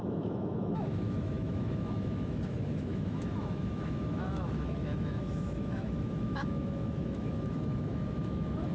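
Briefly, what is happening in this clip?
Jet airliner cabin noise in flight.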